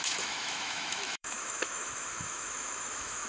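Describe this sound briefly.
Steady outdoor background hiss by a river, with a few light clicks.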